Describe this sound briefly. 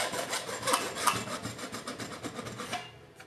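Hacksaw cutting lengthwise into a 3/4-inch white PVC pipe.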